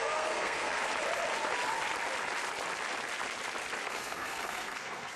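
Audience applauding at the end of a stage dance performance, loud and steady, tapering off near the end.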